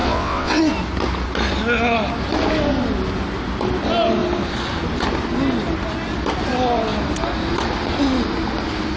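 Tennis balls struck with rackets in a rally: sharp pops come roughly once a second, with two louder hits about five and seven and a half seconds in. People's voices talk in the background throughout.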